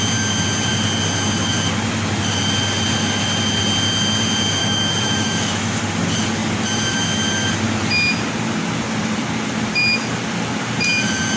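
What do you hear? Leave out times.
Bao Yuan Tong CNC laser cutting machine running while cutting an acrylic sheet: a steady noise of air and extraction under a high whine that cuts out and back in several times.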